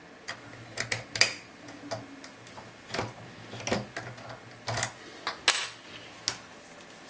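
Metal key clicking and clinking against the brass cylinder of a Vachette V136 rim lock: about fifteen sharp, irregular clicks over some six seconds, the loudest a ringing clink a little after five and a half seconds in.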